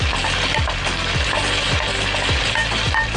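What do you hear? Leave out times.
Onion and bell peppers sizzling in hot oil in a wok as a dark soy-based sauce is poured in, with scattered small crackles and pops.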